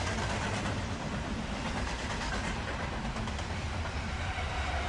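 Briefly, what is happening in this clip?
Double-stack intermodal container freight train rolling past: a loud, steady rumble and clatter of steel wheels on rail.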